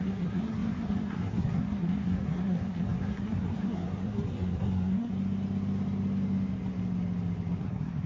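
Limited superstock pulling tractor's engine idling with a low, steady note. The note rises a little about four and a half seconds in and drops back about two seconds later.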